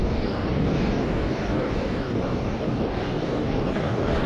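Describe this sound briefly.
Steady wind buffeting the microphone over the wash of sea waves.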